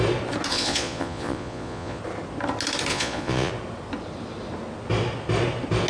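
Socket ratchet clicking in two quick runs of rapid ticks while tightening the drain plug on an automatic transmission's oil pan, with a few dull knocks of the tool between.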